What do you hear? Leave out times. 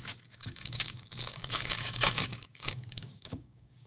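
Plastic wrapping on trading cards being torn open and crinkled by hand, in a series of ripping bursts.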